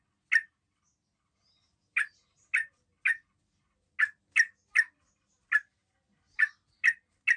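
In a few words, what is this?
bulbul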